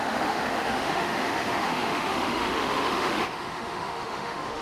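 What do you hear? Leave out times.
Mahindra Arjun Novo tractor-mounted combine harvester running steadily, its engine and machinery making a continuous dense noise while the unloading auger pours grain.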